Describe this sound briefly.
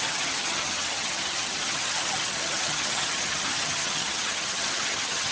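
Waterfall pouring into a rock pool.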